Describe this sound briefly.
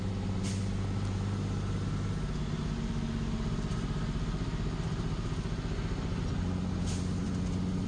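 A vehicle's engine running steadily while driving.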